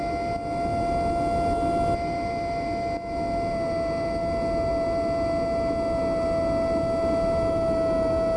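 Electric motor and propeller of an AR Wing FPV flying wing whining at a steady pitch, heard through the plane's onboard camera over rushing air noise. The pitch dips slightly about four seconds in.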